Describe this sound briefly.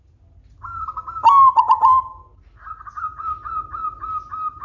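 Silver zebra dove (perkutut silver) cooing in rolling, trilled phrases.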